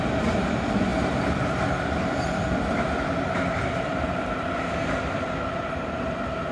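Regional train departing and running away: a steady rumble of wheels on track with a steady whine on top, slowly fading.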